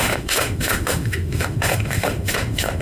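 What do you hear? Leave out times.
A deck of Barbieri Zodiac Oracle cards being shuffled in the hands.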